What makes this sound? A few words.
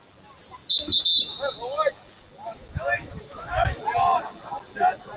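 whistle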